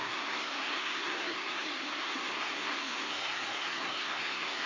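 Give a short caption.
Rubber-tyred MP73 Paris Métro train pulling into the station: a steady loud hiss of tyres and running gear.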